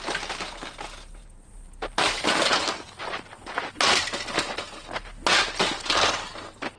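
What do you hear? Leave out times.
Plastic housing and grille of a Lasko box fan being smashed.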